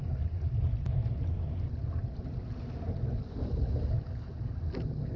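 Wind buffeting the microphone in a loud, steady low rumble, over water rushing and splashing along the hull of an OC-1 outrigger canoe running downwind through chop. A single sharp click a little over half a second in.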